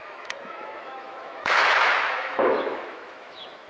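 A single loud shell blast from tank shelling, sudden and sharp, dying away over about a second and a half. A second crack comes about a second after the first, then the sound rolls off as echo.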